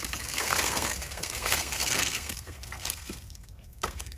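Rustling and crackling as wood is put on a campfire, easing off after about three seconds, with a few short snaps near the end.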